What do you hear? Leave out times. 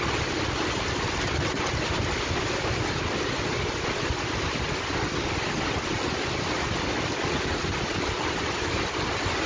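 Steady rushing background noise.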